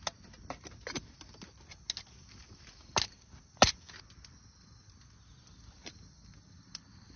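Titanium cookware being handled while cooking: scattered light metal clicks and taps, with two sharper knocks about three and three and a half seconds in.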